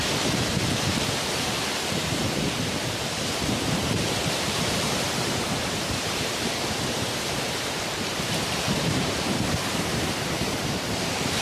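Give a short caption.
Wind-driven waves breaking steadily on a rocky lakeshore.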